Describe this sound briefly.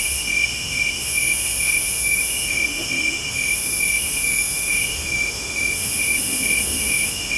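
Crickets and other insects singing in a steady night chorus.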